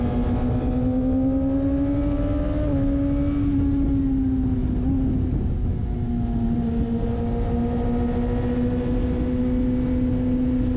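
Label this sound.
motorcycle engine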